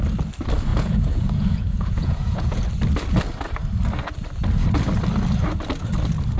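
Mountain bike riding down a rocky trail: frequent knocks and rattles from the tyres and frame hitting rocks, over a steady low rumble of wind on the camera's microphone.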